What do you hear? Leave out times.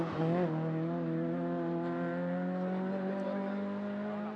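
Hillclimb competition car engines running hard under acceleration, the pitch rising and falling with revs and gear changes.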